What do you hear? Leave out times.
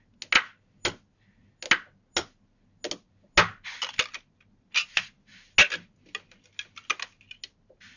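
Small metal magnetic balls clicking sharply as they snap onto one another, in irregular single clicks.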